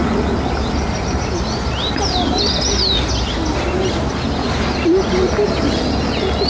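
A songbird singing its short phrase twice: a quick high whistle that slurs up and down, then a fast dry trill. A brief low sound, the loudest moment, comes just past the middle.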